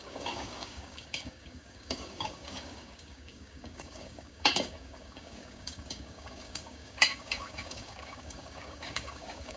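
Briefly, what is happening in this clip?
A metal ladle in an aluminium pot of water as raw duck pieces are added and stirred: scattered sharp clinks of metal on metal, a dozen or so, with soft watery splashing between them.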